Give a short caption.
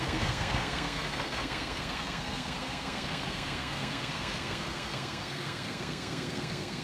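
Steady whirring and rumble of a running LEGO layout: small electric motors driving the Ferris wheel and trains.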